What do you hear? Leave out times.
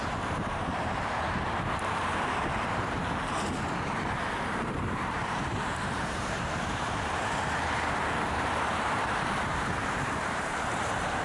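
Road traffic on a wet road: a steady tyre hiss that swells and fades as cars drive past one after another.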